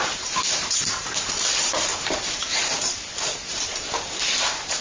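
A Doberman chewing and mouthing her rope toy: irregular soft clicks and rustles.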